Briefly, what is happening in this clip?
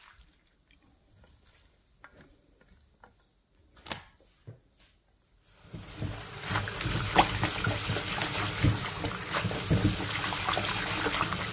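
Tap water running into a sink while sweet potato stems are rinsed by hand.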